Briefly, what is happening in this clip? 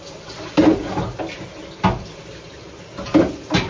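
Kitchen tap running into a sink while a metal oven baking tray is washed, with repeated knocks and clatters of the tray against the sink.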